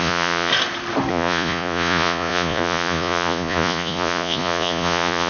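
Charcoal poured from a sack into a kettle grill: a dense clatter of many small knocks as the lumps tumble in.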